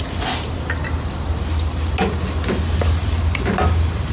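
Sliced onion frying gently in butter and a little oil in a nonstick pan, softening until translucent, with a faint sizzle. A wooden spatula knocks sharply against the pan twice, about two seconds in and near the end.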